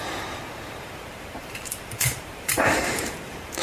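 A few small metallic clicks and short scrapes as a key is worked out of a brass lock cylinder's keyway, the key catching as it comes. The sharpest click comes about two seconds in.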